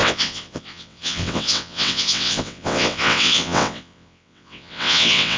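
Irregular clicks, knocks and scraping as a small toy train and a child's hands move over wooden train track and a plastic bridge piece, with a short pause a little past halfway.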